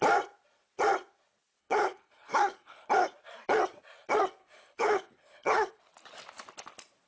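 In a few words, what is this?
dog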